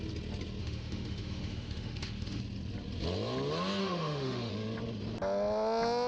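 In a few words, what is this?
motorcycle engine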